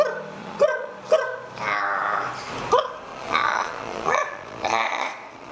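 A string of short, sharp dog-like barks and yips, roughly one every half second. Between them come a couple of longer, drawn-out whining calls.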